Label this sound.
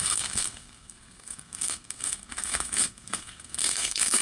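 plastic packaging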